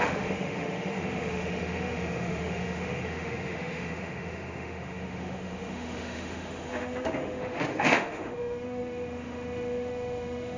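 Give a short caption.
Kobelco SK07 long-arm excavator running steadily, its engine and hydraulics giving an even hum.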